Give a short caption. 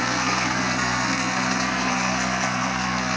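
A Yanmar YM3000 tractor's three-cylinder Yanmar 3T84 diesel runs steadily while towing a round baler.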